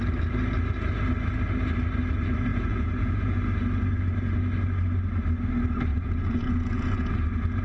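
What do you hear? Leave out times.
Motorcycle engine running at a steady cruise, heard from on board, its pitch holding level.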